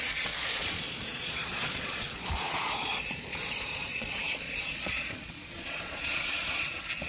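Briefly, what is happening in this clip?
Vacuum cleaner running with a steady hiss as its nozzle is worked over a car's interior and floor carpet.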